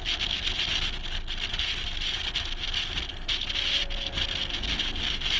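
Wind buffeting and rushing over an outside-mounted camera microphone on a moving Mercedes-Benz 300 SL, with the car's engine faintly audible underneath as a tone that falls slightly about four seconds in.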